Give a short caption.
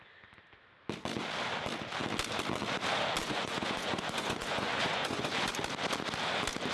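Rifle fire from a line of shooters on a range.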